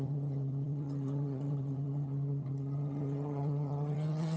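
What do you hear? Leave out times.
Race car engine heard from inside the car, running at a steady speed.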